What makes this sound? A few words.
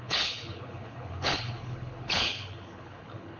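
parrot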